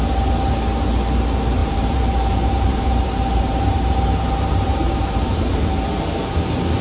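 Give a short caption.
Automated airport people-mover tram running along its guideway: a steady low rumble with a constant motor whine.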